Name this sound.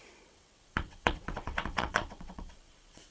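rubber stamp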